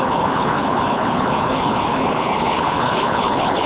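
MAP-gas hand torch burning with a steady hiss, its flame played on a zirconium coin to heat it for flame anodizing.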